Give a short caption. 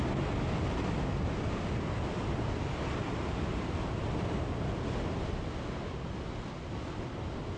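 Ocean surf washing steadily onto a beach.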